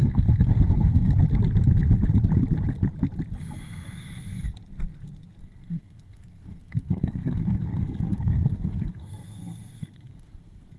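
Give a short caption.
Underwater breathing of a scuba diver.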